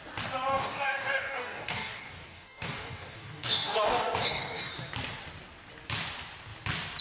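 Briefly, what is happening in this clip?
A basketball game in an echoing sports hall: the ball bouncing on the wooden floor and sneakers squeaking in short high chirps.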